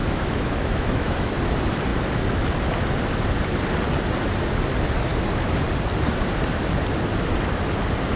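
Fast river current rushing steadily, an even noise with no breaks.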